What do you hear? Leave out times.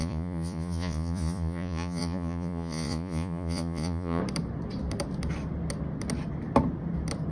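Typing on a computer keyboard: an irregular run of quick key clicks.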